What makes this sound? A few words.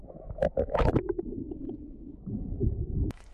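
cat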